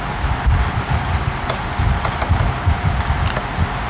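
Stylus writing on a pen tablet: soft, irregular taps and low knocks from the pen strokes.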